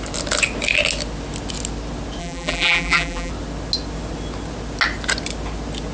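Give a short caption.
Raw eggs cracked on the rim of a glass bowl.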